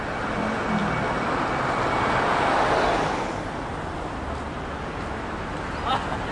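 Street traffic noise, with a vehicle passing close by that swells to its loudest about halfway through and then fades, and a brief chirp near the end.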